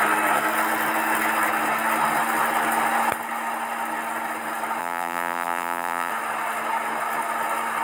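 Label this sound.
mixer grinder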